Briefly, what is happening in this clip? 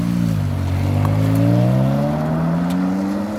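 Ferrari sports car engines accelerating and passing several times, their pitch climbing and dropping back again and again.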